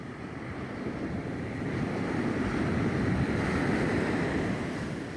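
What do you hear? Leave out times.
Gentle sea waves washing around the concrete pilings under a pier. The wash swells and fades in three slow surges.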